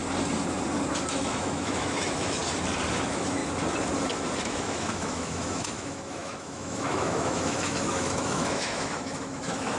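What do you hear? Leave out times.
Caterpillar 328D hydraulic excavator's diesel engine running steadily under load while its grapple tears and crushes corrugated metal siding, timber and insulation, with continual metallic crunching and clattering of debris.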